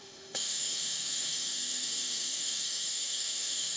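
Steady hiss with a faint low hum from a PA sound system, switched in with a click about half a second in.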